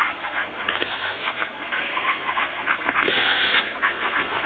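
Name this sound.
dog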